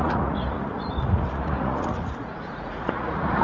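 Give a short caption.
Steady outdoor background noise, with a few faint chirps and small clicks.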